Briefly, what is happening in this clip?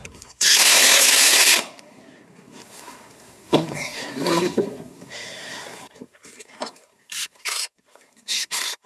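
Woodworking on pressure-treated lumber.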